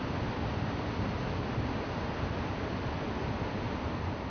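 Ocean surf breaking and washing onto a sandy beach, a steady rush, with wind buffeting the microphone.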